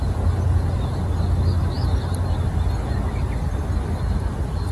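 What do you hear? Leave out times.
Riverside bird ambience: faint high chirps of small birds throughout over a low steady rumble.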